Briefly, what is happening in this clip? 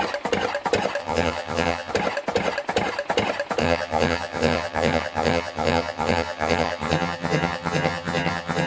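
Lister CS single-cylinder slow-speed diesel stationary engine running, its firing strokes coming as a fast, even beat of knocks.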